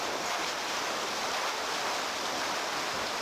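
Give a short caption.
A steam pumping station's scoop wheel turning in its channel, its paddles churning and splashing water in a steady rush.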